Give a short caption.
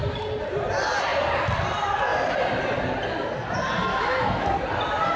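Volleyball rally in a large gymnasium: several sharp smacks of the ball being struck by players, echoing in the hall, over the continuous chatter and shouts of a crowd of students.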